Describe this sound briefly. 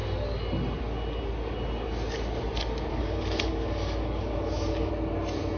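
Wooden domino blocks on a hard tiled floor: a few light clicks as single blocks are set down.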